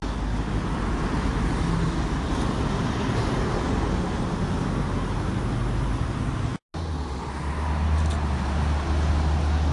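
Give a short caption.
Road traffic with diesel buses and cars passing along a main road.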